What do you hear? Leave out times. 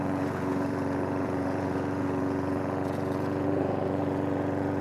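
Walk-behind petrol lawn mower's small engine running steadily at one constant speed while cutting grass, with a few faint ticks.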